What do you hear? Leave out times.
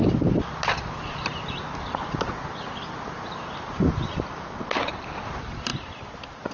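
Softball infield fielding practice: scattered sharp knocks and pops of ball on bat and glove.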